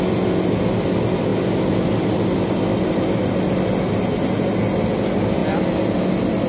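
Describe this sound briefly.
A bulk feed truck's machinery running steadily: a constant engine drone with a fixed hum that does not change in pitch or loudness.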